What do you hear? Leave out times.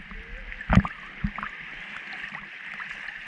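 Water heard through a submerged camera.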